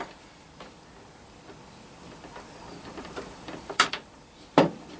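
Light handling of wire and tools on a wooden workbench, with two sharp clicks, one about four seconds in and another just under a second later.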